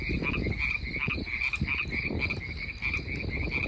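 A chorus of frogs croaking at night, a steady run of short, rapidly repeated calls, over low rumbling handling noise.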